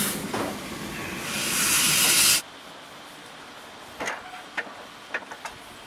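Water rushing into the cold miniature steam locomotive's water tank as it is topped up, a steady hiss that stops abruptly a little under two and a half seconds in. A few light clicks follow.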